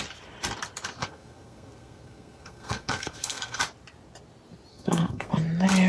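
Paper handling: clusters of short, sharp clicks and taps as a planner sticker is peeled from its sheet and pressed onto the page. A quiet gap falls between the two clusters.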